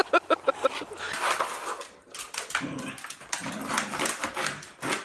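A dog giving a quick run of short yips, about seven a second, which stop about a second in. Rougher, noisier sounds with irregular clicks follow.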